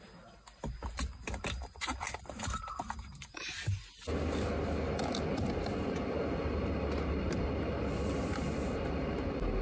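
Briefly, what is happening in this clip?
Clicks and light knocks of a plastic iced-drink cup and other small things being handled and set into a car's cupholder.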